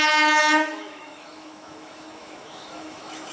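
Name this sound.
train horn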